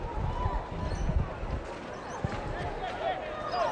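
Pitch-side sound of a football match: players' faint distant calls over a low ambient rumble, with a few dull thuds of the ball being kicked, the clearest about one and a half seconds in.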